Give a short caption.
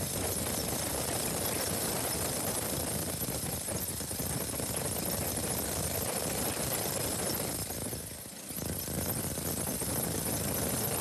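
Steady, loud noise of running farm machinery.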